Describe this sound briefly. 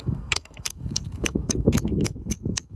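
A thin metal pick digging and scraping into dry, crumbly soil and grit around a crystal.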